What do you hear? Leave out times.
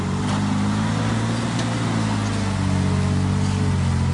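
Diesel dump truck engine hauling a heaped load of soil across soft field ground.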